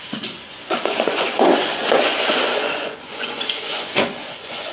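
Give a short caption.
Handling noises as fabric grill gloves are lifted out of a cardboard box: rustling with several light knocks of cardboard and hands on a wooden tabletop.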